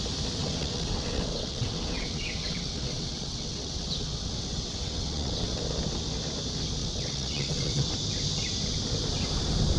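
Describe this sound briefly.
Steady high-pitched drone of insects in the trees, with a few faint short chirps. Underneath runs a low rumble of wind and road noise from riding along on the scooter.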